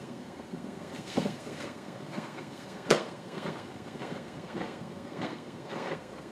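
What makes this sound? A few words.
footsteps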